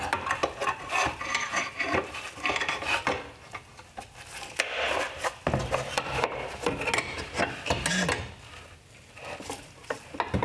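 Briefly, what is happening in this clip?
Irregular clicks, knocks and rattles of hard plastic as an LED headlight assembly is handled and worked with needle-nose pliers, squeezing its mount clips so the projector unit can slide forward. The clicking comes in spells with short quieter gaps.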